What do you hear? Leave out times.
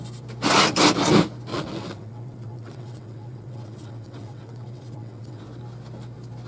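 Hands rubbing and handling craft materials.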